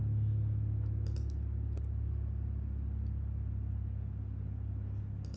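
A few computer mouse clicks, two about one and a half seconds in and one near the end, over a steady low hum.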